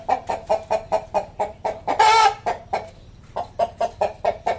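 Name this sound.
chicken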